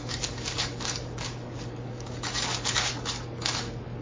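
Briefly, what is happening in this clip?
5x5 speed cube turned rapidly by hand, its plastic layers clicking and clacking in quick bursts separated by short pauses.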